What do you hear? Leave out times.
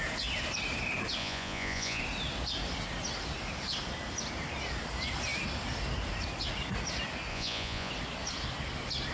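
Birds singing outdoors.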